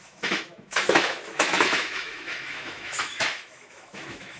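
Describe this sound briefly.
Plastic crates rolling and clattering along an overhead aluminium roller conveyor.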